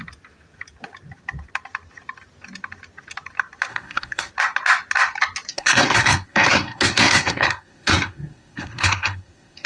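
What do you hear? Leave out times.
Plastic toy train being taken apart by hand with a screwdriver: scattered small clicks and taps of the screwdriver and plastic parts.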